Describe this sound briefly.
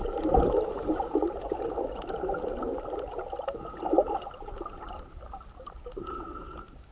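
Water sloshing and gurgling around a camera held underwater in shallow sea, with scattered sharp clicks.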